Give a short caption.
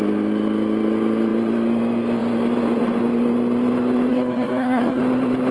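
Yamaha R1 motorcycle engine running at low revs in slow city riding, its steady note rising slowly in pitch.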